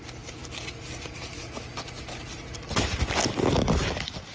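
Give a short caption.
Handling noise of parts being rummaged through by hand: light rustling and small clicks.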